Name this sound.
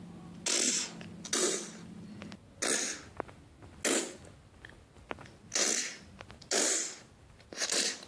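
gunshot sound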